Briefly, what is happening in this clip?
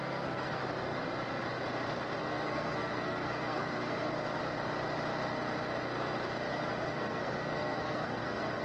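Motorcycle engine heard from on board while riding, running steadily over a constant rush of wind and road noise.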